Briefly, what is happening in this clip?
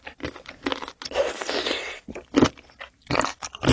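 Close-miked eating of raw sea cucumber roe and innards: rapid wet mouth clicks and chewing.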